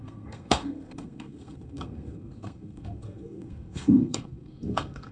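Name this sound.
food on plate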